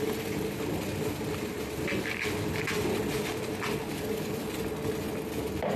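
Sugar syrup boiling in a steel pan, a steady bubbling with a few light clinks against the pan, the loudest near the end. The syrup is still thin and watery and needs more boiling before it turns sticky.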